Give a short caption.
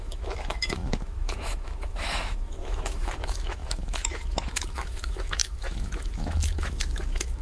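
Close-miked eating with no talk: biting and chewing a crispy layered flatbread, full of crunches, crackles and wet mouth clicks.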